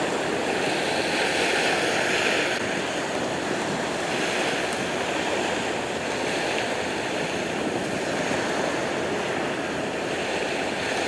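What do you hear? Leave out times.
Small waves washing at the water's edge.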